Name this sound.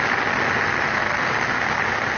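firecrackers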